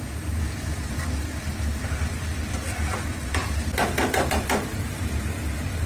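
Spoon stirring and scraping tomato masala frying in a non-stick kadai, the masala sizzling gently, with a quick run of clinks against the pan about four seconds in. Near the end a glass lid is set on the pan with a clink.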